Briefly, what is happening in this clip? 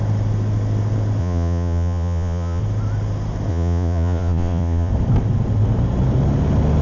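Cessna 150's four-cylinder Continental O-200 engine and propeller, heard from inside the cabin, running steadily at reduced power on final approach.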